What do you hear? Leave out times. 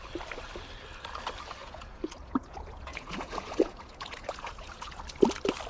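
A hooked smallmouth bass splashing faintly at the water's surface as it is reeled in.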